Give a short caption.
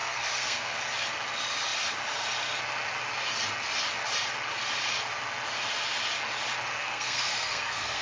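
Wood lathe running with a steady motor hum while a hand-held turning tool cuts a spinning wooden baluster, a hissing scrape that comes and goes in short strokes as the tool is pressed in and eased off.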